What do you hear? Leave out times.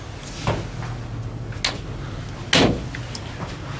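Hands smacking down one onto another as several people stack their hands on a table.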